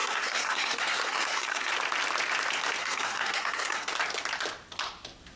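Audience applauding, a dense patter of many hands clapping that dies away about four and a half seconds in, with one last clap just after.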